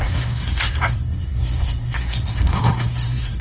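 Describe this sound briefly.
Paper rustling and soft scraping as the pages of a hardcover picture book are handled.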